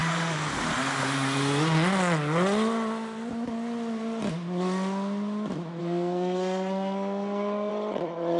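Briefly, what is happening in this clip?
Hyundai i20 R5 rally car's 1.6-litre turbocharged four-cylinder engine revving hard as it slides through corners on a loose surface. The pitch climbs and drops over and over with gear changes and lifts, and the sound breaks off abruptly several times.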